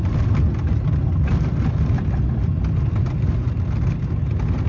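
Light aircraft's engine and spinning propeller running steadily, heard from inside the cockpit as a heavy low rumble with irregular knocks as the plane rolls along a grass strip.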